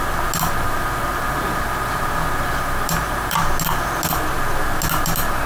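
Computer mouse clicking: one click about half a second in, then a run of seven more from about three seconds in, several in quick succession near the end.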